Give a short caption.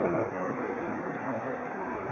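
Wind buffeting the microphone: a steady rushing noise with irregular gusts and no distinct engine note.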